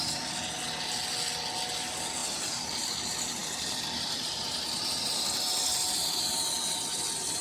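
Corn twist snack extruder production line running: a steady machine noise with a few constant hums and a high whine that slowly wavers up and down in pitch.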